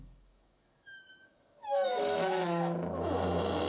Soundscapes > Indoors
Creaking wooden door v12
Door, Room, Wooden